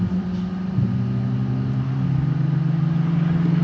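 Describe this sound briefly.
Peugeot 106 XSi's four-cylinder petrol engine driven hard on a track course: revs climb, drop at each gear change and climb again.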